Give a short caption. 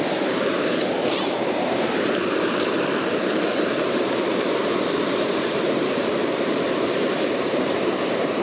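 Fast river current rushing steadily over a rocky riffle, the river running high and heavy with water released from a dam.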